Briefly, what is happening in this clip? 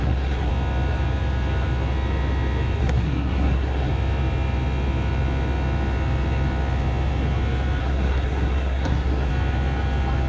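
Airbus A319 cabin noise during the climb after take-off: a loud, steady deep rumble from the engines and airflow, with a layer of several steady higher whining tones over it.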